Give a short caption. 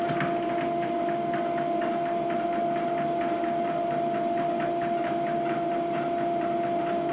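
Electric treadmill motor and belt running steadily with a constant whine.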